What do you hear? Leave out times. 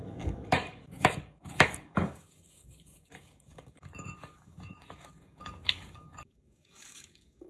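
Kitchen prep sounds in several short cut-together stretches: clinks and knocks of a glass mason jar and dishes, liquid dripping and pouring, and chopsticks clicking against the glass while sliced cucumbers are stirred in the jar.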